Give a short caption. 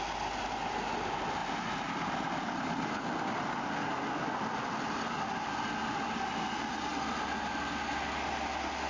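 InterCity 125 High Speed Train diesel power cars running as the trains approach, a steady engine rumble.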